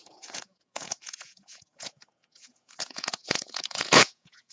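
Clear plastic card sleeve and bag crinkling as trading cards are handled and slid in, in short scattered crackles that bunch together and grow louder near the end, with one sharp crack just after four seconds.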